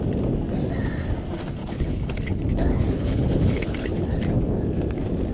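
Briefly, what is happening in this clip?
Mountain bike tyres rolling fast over dry leaf litter and dirt on a downhill trail, mixed with wind rushing over the camera microphone and occasional sharp clicks.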